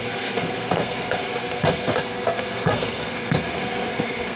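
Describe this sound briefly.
Screwdriver driving the cover screws into the steel case of a Konzert KCS-212 amplifier: a run of irregular sharp metal clicks and taps.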